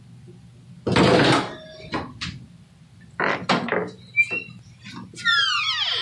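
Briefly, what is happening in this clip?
Interior door opened.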